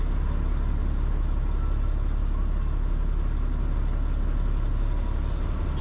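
Heavily loaded truck's engine running at low speed on a rough road, heard from inside the cab: a steady low rumble with road noise.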